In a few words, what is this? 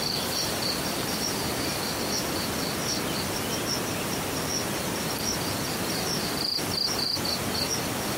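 insects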